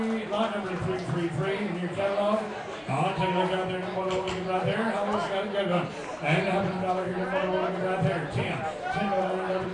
4-H Club Lamb Auction, Santa Cruz County Fair
4-H Club Lamb Auction, 2021 Santa Cruz County Fair, California
4-H, animal, auction, auctioneer, barker, barn, bid, bidding, California, charity, county-fair, cowboy, exhibition, fairgrounds, farm, farmer, field-recording, herder, husbandry, lamb, livestock, market, meat, mutton, ranch, rancher, sale, sheep, youth